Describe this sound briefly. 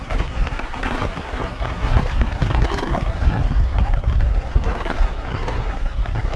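Heavy wind-driven rain and strong gusting wind buffeting a Gazelle T3X hub tent, its nylon fabric flapping, with a deep wind rumble.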